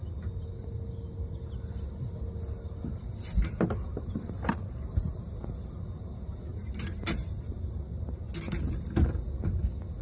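Fishing gear being handled in a boat: a few sharp knocks and clicks, the loudest about four and seven seconds in, over a low steady rumble, with a faint steady hum for a few seconds near the start.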